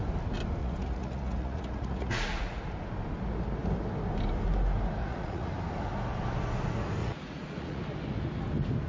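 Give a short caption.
Steady street noise from passing traffic and the city around.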